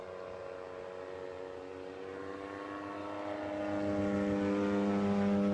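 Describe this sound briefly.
Small engine and propeller of a powered paraglider (paramotor) droning in flight.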